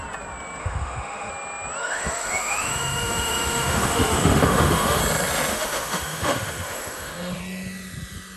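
Radio-controlled model biplane's electric motor and propeller whining at low power, then throttling up with a rising whine about two seconds in for the takeoff roll. It is loudest as the plane passes, then drops in pitch and fades as it climbs away.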